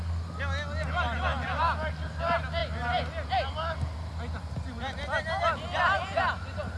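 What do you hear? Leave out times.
Indistinct shouts and calls of players and spectators across an open soccer field during play, with no clear words, over a steady low hum.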